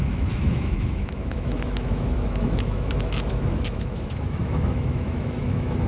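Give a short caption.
Steady low rumble of an express passenger coach running at speed, heard from inside, with a few faint clicks from the wheels on the rails.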